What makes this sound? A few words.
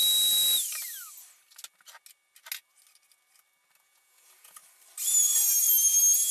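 router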